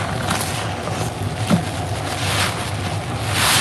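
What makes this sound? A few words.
sponge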